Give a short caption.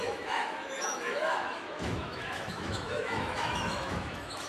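A basketball dribbled on a gym's hardwood floor, its bounces thudding repeatedly, over a steady babble of spectators' and players' voices echoing in a large gym.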